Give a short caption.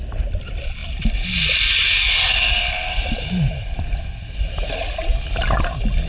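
Water gurgling and bubbling around a submerged camera, heard muffled.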